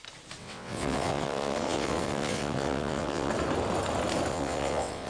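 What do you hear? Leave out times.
Handling and movement noise as a person carries things up a wooden staircase: a few clicks and knocks.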